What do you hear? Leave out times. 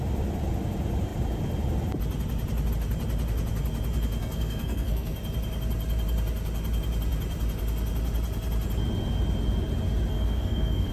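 Helicopter cabin noise in flight: a loud, steady, low rotor throb with a thin steady whine above it.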